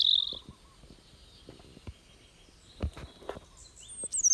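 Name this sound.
bird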